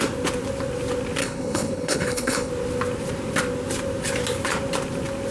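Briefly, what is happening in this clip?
A deck of tarot cards being shuffled by hand.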